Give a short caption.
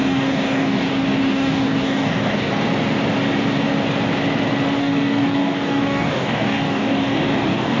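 Stand-on leaf blower running steadily: a loud engine drone over a rush of air.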